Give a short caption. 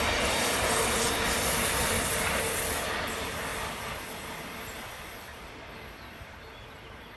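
Long intermodal freight train of container wagons rolling past on a curve, its wheels squealing in steady high tones over the rumble of the wagons.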